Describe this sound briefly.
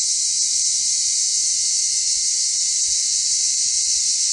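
Cicadas singing together in a steady, high-pitched, unbroken buzz.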